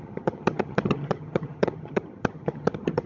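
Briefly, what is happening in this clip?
Fireworks display.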